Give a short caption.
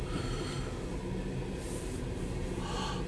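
Steady low rumble of an empty CSX coal train's hopper cars rolling past, heard from inside a vehicle's cabin. Short hissy puffs come through several times.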